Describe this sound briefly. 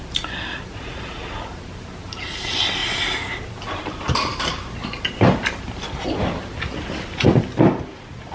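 Close-miked eating of ramen noodles.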